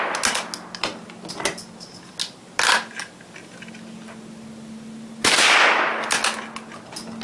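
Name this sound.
rifle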